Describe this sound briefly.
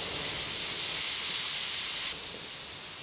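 Airbrush hissing as it sprays Indian ink onto paper.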